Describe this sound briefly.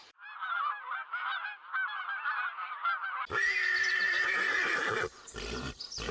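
A run of different animal calls, one clip after another: bird chirping, long noisy calls, three short calls that rise and fall in pitch, and more chirps and calls.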